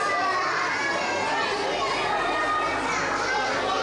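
Many voices talking and calling out at once, a dense, continuous crowd chatter with no single speaker standing out.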